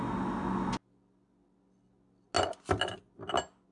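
Kitchenware clinking: three sharp, ringing clinks within about a second, while a pan of leftovers is handled. Before them, a steady background hum cuts off abruptly about a second in.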